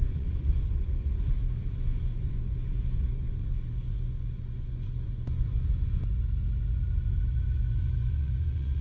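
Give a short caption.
Suzuki GSF1250S Bandit's inline-four engine running at town speed, heard from the rider's seat.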